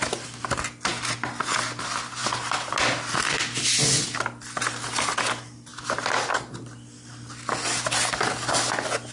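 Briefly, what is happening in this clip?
Paper rustling and crinkling in irregular bursts as a folded paper strip is handled and creased, with sticky tape being pulled and pressed onto it.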